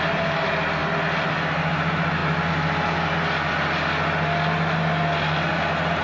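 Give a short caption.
Massey Ferguson 375 tractor's diesel engine running steadily under load as it pulls a heavily loaded sugarcane trolley.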